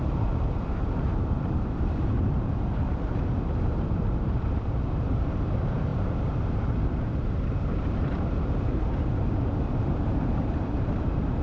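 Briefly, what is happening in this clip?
Steady noise of a vehicle on the move, road and engine noise heaviest in the low end.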